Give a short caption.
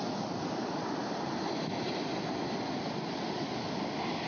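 Large typhoon-swell ocean surf breaking and washing ashore: a continuous rush of white water.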